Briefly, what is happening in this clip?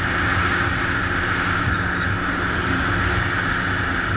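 Jet ski engine running steadily at cruising speed, with water rushing off the hull.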